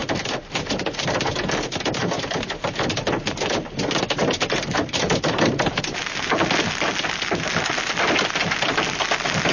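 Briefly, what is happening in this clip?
Hail and rain drumming on a car's windshield and roof, a dense rattle of impacts.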